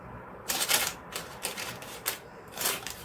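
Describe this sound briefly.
Baking parchment rustling and crinkling, with light taps and scrapes in irregular bursts, as raw pastries are moved about on a paper-lined baking tray.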